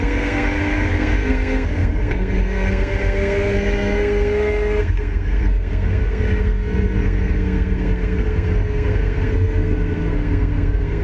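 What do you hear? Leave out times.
Volvo 850 race car's inline five-cylinder engine, heard from inside the stripped cabin while lapping a circuit. The engine note climbs slowly under throttle and drops back at each gear change or lift, several times over.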